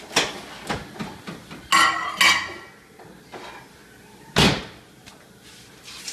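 Built-in microwave oven being loaded: small handling clicks and two ringing clacks as the door is opened and the sandwich put inside, then the door shut with one sharp slam a little before four and a half seconds in.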